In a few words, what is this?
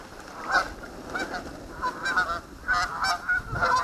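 goose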